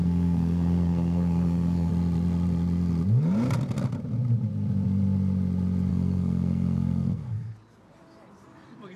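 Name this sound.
car engine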